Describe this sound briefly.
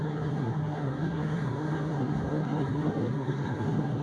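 Haul truck's diesel engine idling steadily, heard from inside the cab, with a faint steady whine above the low hum.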